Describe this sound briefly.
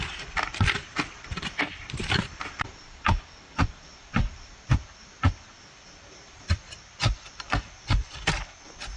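Dull, rhythmic thuds of a long wooden pole being driven down into loose earth, tamping the soil around a freshly set bamboo post.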